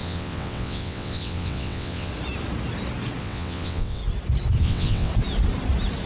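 Small birds chirping in short, high rising and falling notes over a faint outdoor background. About three and a half seconds in, an uneven low rumble comes in on the microphone and becomes the loudest sound.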